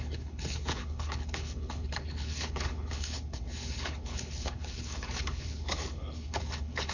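Cardstock rustling and scraping in irregular short strokes as fingers press a glued paper piece into place around the inside of a paper box, over a steady low hum.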